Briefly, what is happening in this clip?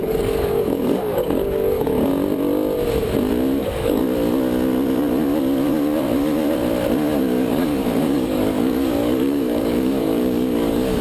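Dirt bike engine running under varying throttle as it climbs a trail, its pitch rising and falling.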